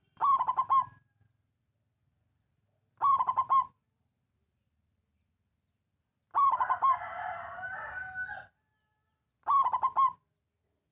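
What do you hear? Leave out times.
Local zebra dove (perkutut) singing in full voice.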